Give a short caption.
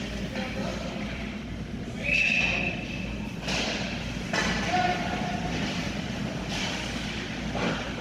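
Ice hockey game sounds in an indoor rink.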